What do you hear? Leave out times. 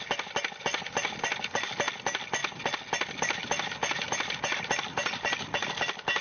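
Propane-powered Propane Hammer post driver with a top-mount adapter hammering a steel U-channel sign post into the ground.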